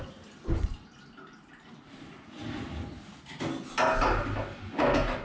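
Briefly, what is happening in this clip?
Scattered clunks and knocks as a fuel nozzle and hose are handled and hung back up on a wall-mounted fuel tank.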